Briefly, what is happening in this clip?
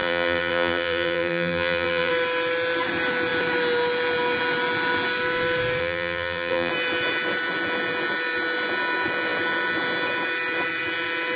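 CNC router spindle running with a steady whine while its bit carves a clear 5 mm acrylic sheet, the noise of the cut running under the whine.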